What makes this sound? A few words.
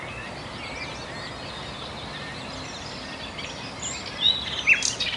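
bird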